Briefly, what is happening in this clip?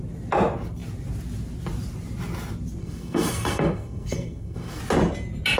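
Metal kitchen canisters, their lids and a glass jar being set down and shifted on a wooden riser board.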